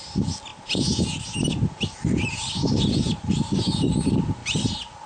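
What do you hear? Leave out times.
Wild birds chirping and calling in quick rising and falling notes over a steady high hum, with repeated low thumps and rustles throughout.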